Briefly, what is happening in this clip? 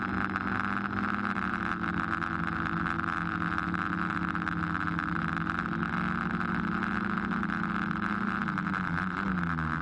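Motor and propellers of the small aircraft carrying the camera, running steadily with a strong rushing hiss over the engine tone.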